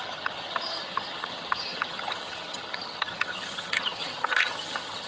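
Handling of a cardboard retail box: scattered light clicks and taps as it is held and turned over, with a short louder clatter just under four and a half seconds in, over a faint steady hiss.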